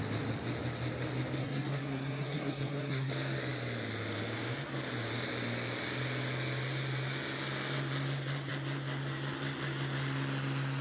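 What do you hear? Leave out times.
International Harvester farm tractor's diesel engine running at full throttle while it pulls a weight-transfer sled.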